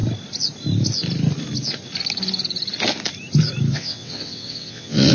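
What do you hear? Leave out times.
Tiger growling in a series of low calls.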